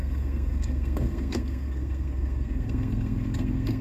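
Land Rover engine idling steadily, heard from inside the cabin, with a few sharp clicks as the automatic gearbox selector lever is worked with the brake held. The engine note changes slightly about three seconds in.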